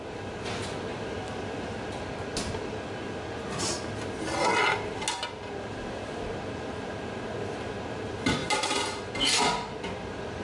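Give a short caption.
A stainless steel cooking pot is handled on a wooden board and its metal lid is lifted off.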